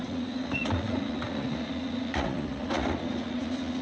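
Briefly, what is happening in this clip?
Side-loader garbage truck with a Richards compactor body working its hydraulic bin-lifting arm: a steady hydraulic whine over the running engine.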